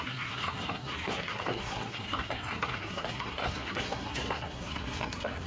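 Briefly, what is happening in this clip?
Chicken breast strips deep-frying in a wok full of hot oil.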